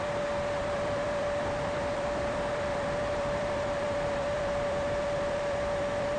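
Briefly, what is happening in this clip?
Electric ducted fan of a Freewing F-35 RC jet running at steady throttle in flight, a single steady whine over rushing air noise, heard from an onboard camera.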